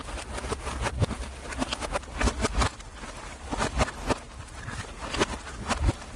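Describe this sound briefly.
Sotol heads being tossed into a steaming pit oven: a dense, irregular run of knocks, thuds and crackles as they land on the hot stones and on one another.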